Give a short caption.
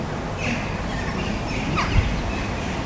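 Birds calling repeatedly in short, falling calls over a steady low background rumble.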